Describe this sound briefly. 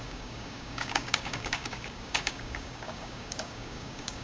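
Computer keyboard typing in three short runs of keystrokes over a steady low hum.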